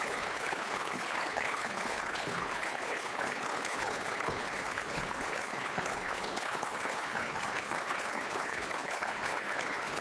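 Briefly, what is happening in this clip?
Concert audience applauding steadily, a dense, even clapping that neither builds nor fades.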